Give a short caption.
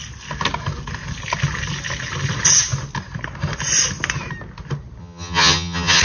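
Die-cast toy cars and a plastic toy car-wash playset being handled: scattered small clicks, taps and rattles, with a few sharper knocks.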